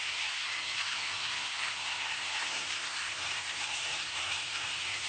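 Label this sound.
frying food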